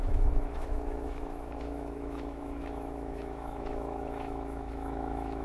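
Steady drone with several held tones, like a distant engine running. A heavy low rumble of wind or mic handling comes in the first second and a half.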